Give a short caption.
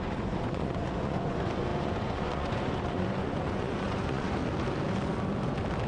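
Four-cylinder stock car race engine running hard, heard onboard the car. Its pitch rises and falls as it laps, over heavy wind and road noise.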